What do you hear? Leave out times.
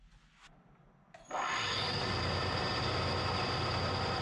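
Milling machine spindle running.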